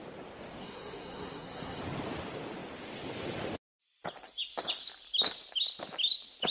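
A steady rushing wash of water and wind that cuts off suddenly about three seconds in. After a brief silence, a quick run of high, falling bird chirps starts up, with short sharp knocks among them.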